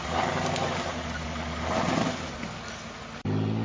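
Off-road trial buggy's engine running under load while crawling over rocks, its throttle shifting but its pitch holding fairly steady. About three and a half seconds in, the sound cuts abruptly to another engine running at higher revs, its pitch rising slightly.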